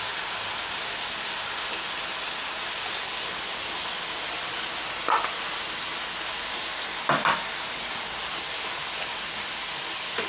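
Squid and vegetables sizzling steadily in a frying pan during a stir-fry. A few sharp knocks against the pan stand out: one about five seconds in, two in quick succession a couple of seconds later, and a faint one near the end.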